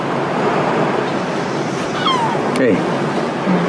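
Steady wash of sea surf and wind. About two seconds in there is a short falling cry, and just before three seconds a single brief, louder pitched cry.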